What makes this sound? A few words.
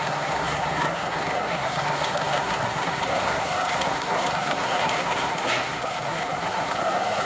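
diesel locomotive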